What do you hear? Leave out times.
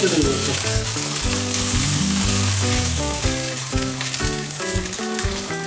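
Zucchini and eggplant halves sizzling in hot olive oil in a stainless-steel frying pan, with scattered clicks and scrapes of a slotted spatula and tongs against the pan as the pieces are turned and lifted out.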